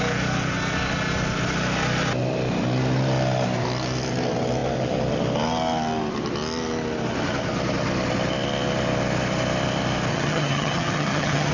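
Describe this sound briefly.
Several small 50cc mini ATV engines running at race pace. Their pitch rises and falls as the riders throttle on and off, several engines overlapping.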